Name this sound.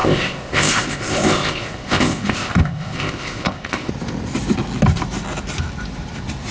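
trim tool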